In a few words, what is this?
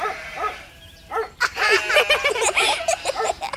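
animal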